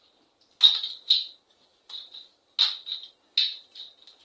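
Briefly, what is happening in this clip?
Wet mouth sounds of close-up chewing.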